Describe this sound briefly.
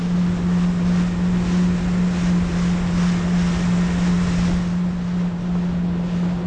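Jet ski engine running at a steady speed with a constant drone, with wind buffeting the microphone and the rush of water.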